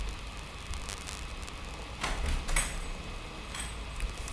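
Scattered clicks of a computer keyboard and mouse over a steady low hum.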